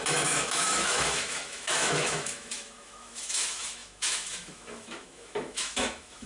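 Oven door opened and a metal baking tray slid in, clattering on the rack for the first couple of seconds. A few separate knocks and clicks follow as the oven door and controls are handled.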